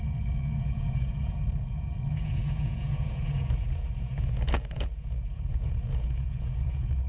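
Wind buffeting a camera microphone on a moving road bicycle: a loud, steady low rumble. A quick cluster of sharp knocks comes a little under five seconds in.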